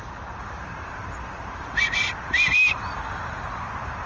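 Two short whistles, the second louder and ending a little higher, given as whistle commands to a herding sheepdog working sheep.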